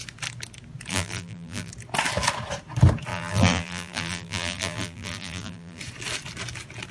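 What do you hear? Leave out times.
Crinkling and rustling of paper wrapping and packaging as sunglasses are unwrapped and handled.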